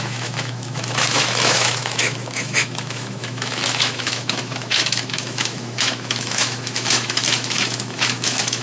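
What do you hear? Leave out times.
Crumpled sheet of packing paper crinkling and rustling in irregular spells as a cat paws, burrows and rolls on it.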